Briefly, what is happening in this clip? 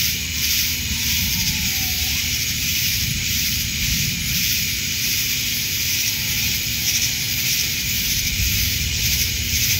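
Night chorus of cicadas and other insects.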